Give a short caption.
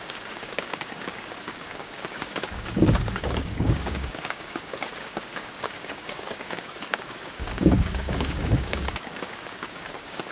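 Steady rain falling.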